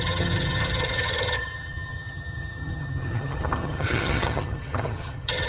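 Corded landline desk telephone ringing in its on-off cadence: one ring ends about one and a half seconds in, and after a pause of about four seconds the next ring starts near the end.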